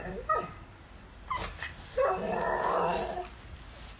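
Pug vocalizing: a few short yips, then one longer drawn-out whining call lasting about a second.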